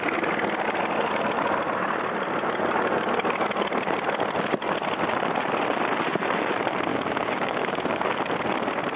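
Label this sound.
aircraft engine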